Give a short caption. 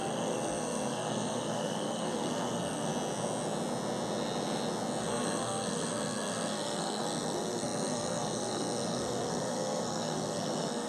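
Cordless electric hair trimmer running with a steady buzzing hum as its blade cuts along the hairline above the temple.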